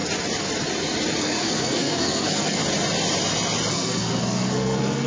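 Road noise inside a moving car's cabin: a steady rush of tyres and wind, with the engine's hum rising in pitch near the end as the car speeds up.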